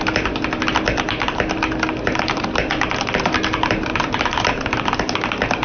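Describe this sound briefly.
Modded Royal Kludge RKG68 mechanical keyboard with stock red linear switches, typed on steadily in a continuous run of quick key strokes.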